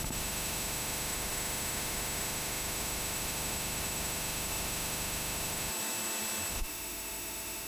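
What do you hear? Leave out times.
Aircraft VHF radio heard through the headset intercom.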